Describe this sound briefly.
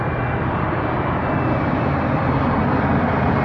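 Twin-engine business jet on approach with its gear down.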